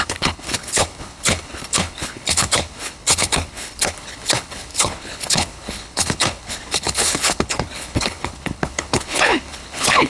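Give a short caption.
Rapid flurries of bare fists striking a birch trunk.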